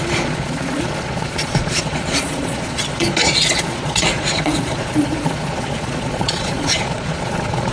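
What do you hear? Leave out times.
A steel knife and fork clinking and scraping against a stainless steel skillet as chicken and vegetables are cut up in the pan, in irregular sharp clicks. Under them is a faint steady sizzle of the stir-fry cooking.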